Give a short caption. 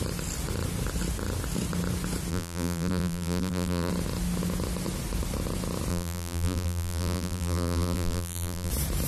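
Domestic cat purring softly and steadily.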